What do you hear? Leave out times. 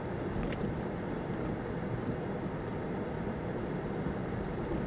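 Steady engine and road noise inside a van's cabin as it drives slowly over a snow-covered road, with a few brief clicks and knocks.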